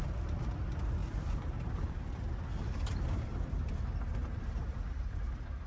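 Low, steady rumble of a 1980 Chevy pickup truck on the move, engine and road noise heard from inside the cab.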